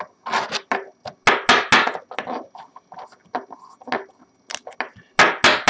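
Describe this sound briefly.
Rigid clear plastic card holders being handled and set down as a trading card is cased: a string of sharp clicks and clacks of hard plastic on plastic and on the table.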